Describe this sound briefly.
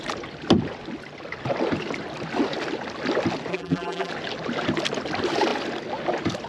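Double-bladed kayak paddle working steadily through river water, each stroke splashing and dripping.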